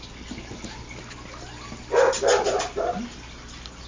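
Bull terrier puppy giving a quick run of three or four short barks about halfway through.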